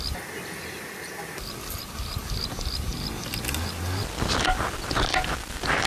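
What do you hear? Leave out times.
Kitchen knife chopping onion on a wooden cutting board.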